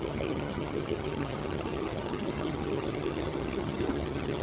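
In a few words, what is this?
stream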